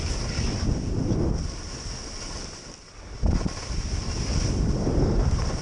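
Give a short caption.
Wind buffeting the microphone and skis hissing through snow on a downhill run.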